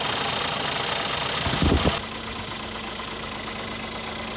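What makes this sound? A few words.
truck engine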